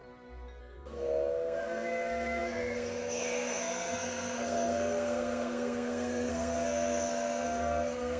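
Steam locomotive whistle blowing one long, loud blast of several steady tones together, starting suddenly about a second in, with steam hissing.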